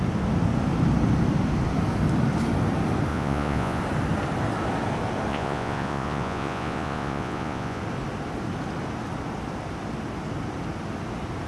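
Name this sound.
thunder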